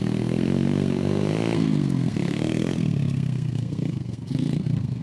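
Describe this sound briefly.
107cc Honda-clone minibike's single-cylinder four-stroke engine running loud as it is ridden hard, its pitch climbing and dropping back again and again as the rider throttles up and shifts.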